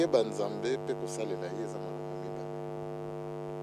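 Steady electrical mains hum, a buzz with many even overtones, running under the recording. A man's voice speaks over it for the first two seconds, then the hum is heard alone.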